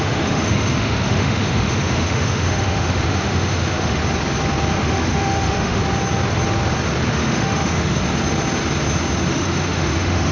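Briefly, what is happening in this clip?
Ship's engine-room machinery running: a loud, steady din of running diesel engines and auxiliary machinery, with a thin high-pitched whine over it.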